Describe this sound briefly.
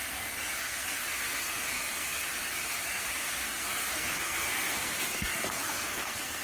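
Charged 1.5-inch wildland fire hose spraying water from its nozzle: a steady hiss of rushing water, with a couple of light knocks.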